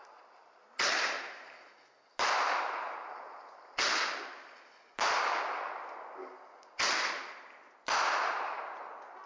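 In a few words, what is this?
Roman candle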